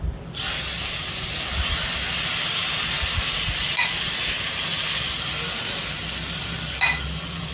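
Hot tadka of oil, dals, mustard seeds, fenugreek, red chilli, curry leaves and cumin poured into wet guava chutney, sizzling from about half a second in and slowly dying down. Two sharp clicks come about three seconds apart.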